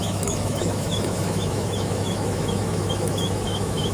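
Steady rhythmic chirping of a night-calling animal, about three short high-pitched chirps a second, over a low steady hum.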